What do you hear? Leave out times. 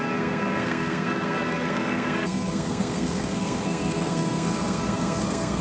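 Grizzly G1033X 20-inch spiral-head planer running with its dust collector while walnut boards are planed: a steady, even machine noise.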